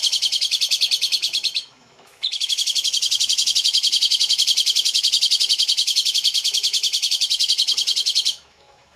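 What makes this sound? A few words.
songbird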